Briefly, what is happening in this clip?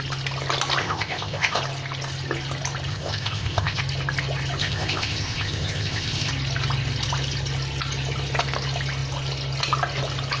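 Water splashing and slurping as a crowd of koi thrash and jostle at the pond surface around a hand, in many irregular small splashes, over a steady low hum.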